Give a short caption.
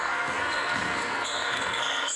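Basketball game on a hardwood court: sneakers squeaking repeatedly and a basketball bouncing, over a steady hum in the hall.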